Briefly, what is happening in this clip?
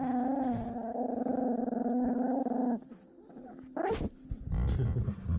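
Russian toy terrier growling close to the microphone in three long, pitched bouts with pauses between.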